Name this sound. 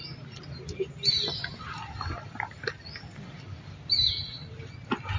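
bird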